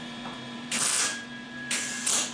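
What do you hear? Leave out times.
MIG welder laying short stitch welds to build up cracks in the thin sheet steel of a 1974 MGB's front valance.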